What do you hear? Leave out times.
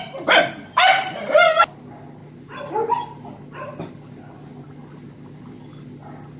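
A confined dog barking at a gate.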